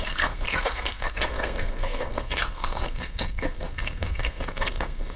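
Close-miked chewing and biting: a rapid, irregular run of small wet clicks and crunches as a mouthful of crispy-skin sausage is eaten.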